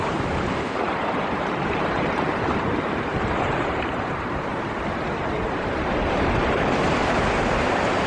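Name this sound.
sea waves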